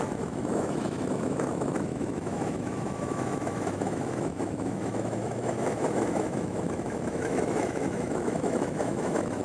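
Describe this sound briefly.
Autocross car's engine running hard around the course, a steady engine noise with revs rising and falling.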